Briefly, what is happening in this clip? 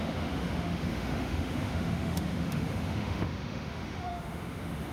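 Steady rumble and hum of an underground railway platform, with a train running nearby.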